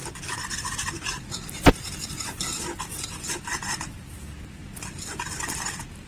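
A spoon stirring and scraping melting palm-sugar caramel around an aluminium saucepan in repeated strokes, with one sharp clink against the pan about one and a half seconds in and a brief lull in the stirring past the middle.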